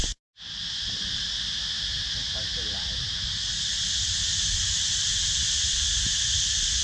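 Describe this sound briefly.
Cicadas singing in the trees: a continuous shrill, even buzz.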